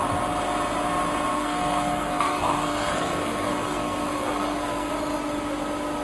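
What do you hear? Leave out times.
Evashred EV110E Panther industrial shredder running steadily as it shreds a foam rubber bale fed through its force-feed hopper, with a constant motor hum.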